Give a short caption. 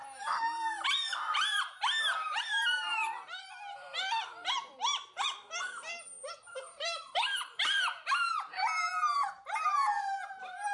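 A litter of six-week-old Alaskan Malamute puppies howling together in high, overlapping cries that rise and fall, calling for their mother to feed them.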